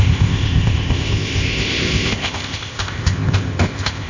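An old truck's engine idling with its exhaust pipe broken off, a steady low rumble. About halfway through, a quick regular ticking, about five a second, comes in over it.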